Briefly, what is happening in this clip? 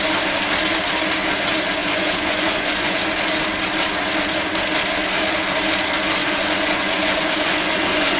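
Small metal lathe running steadily, turning a metal workpiece with a carbide indexable insert, with a steady motor and gear hum and a high whine.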